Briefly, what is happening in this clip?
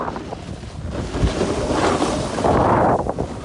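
Snowboard edges carving on groomed snow.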